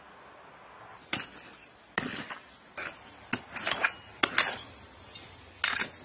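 Small metal hand rake digging into dry, stony soil: its tines scrape through the dirt and clink against pebbles in about eight sharp, irregular strokes.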